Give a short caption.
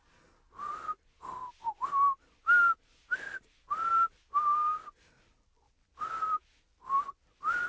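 A person whistling a long string of short, separate notes at roughly the same middle pitch, some bending slightly up or down, with uneven pauses between them and a little breath noise on each note.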